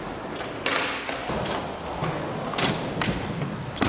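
Skateboard wheels rolling with several hard board knocks from pops and landings; the loudest knocks come near three seconds.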